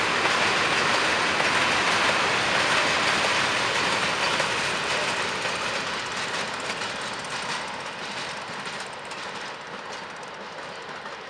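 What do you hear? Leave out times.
Freight train wagons rolling past, their wheels running loud and steady on the rails.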